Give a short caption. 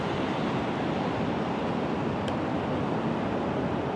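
Steady outdoor rushing noise.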